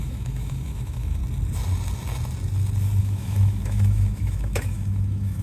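A metal spatula working under a burger patty on a small wire grill over a wood stove, with one sharp click about five seconds in. A low steady rumble runs underneath.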